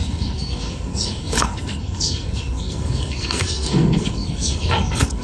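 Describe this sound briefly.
A broad flat hoof-paring blade shaving slices of horn off a donkey's hoof.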